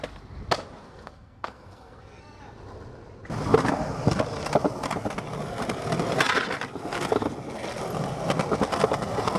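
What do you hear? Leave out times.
Skateboard wheels rolling over concrete pavement, broken by sharp clacks of the board popping and landing.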